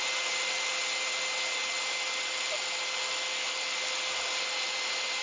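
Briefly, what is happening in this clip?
Makita 40V XGT HP001GD cordless hammer driver-drill running with no load, trigger held: a steady whine over an even hiss, loud enough to read about 95–100 dB on a sound meter held beside it, a level that calls for ear protection.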